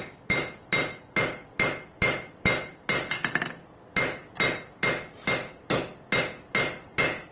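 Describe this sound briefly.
Hand hammer striking a red-hot steel froe blade on an anvil in a steady, rapid rhythm, each blow ringing off the anvil.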